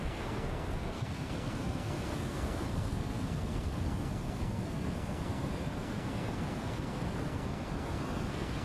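Steady rush of sea surf breaking on a beach, with wind on the microphone.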